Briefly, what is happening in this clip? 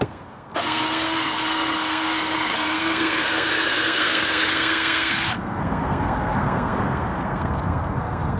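Power tools working a plywood drawer face.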